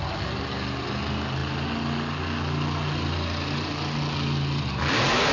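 Monster truck's supercharged V8 engine running under throttle as the truck drives across the dirt. Near the end a sudden loud rush of noise comes in as it rears up onto the crushed car.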